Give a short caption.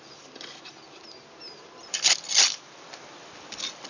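Fence-repair work.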